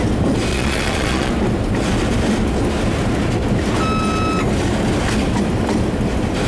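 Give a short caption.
Series 661 diesel locomotive running along the line, its engine a steady low drone through the open cab window, with the wheels clattering now and then over rail joints and points.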